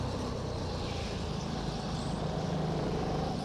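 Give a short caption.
Go-kart engine running steadily at speed, heard from onboard the kart as it follows another kart through the corners.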